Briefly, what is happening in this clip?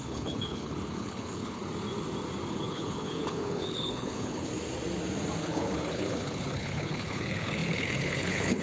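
Scania K360iB coach's five-cylinder diesel engine running as the bus moves past slowly, with road and tyre noise.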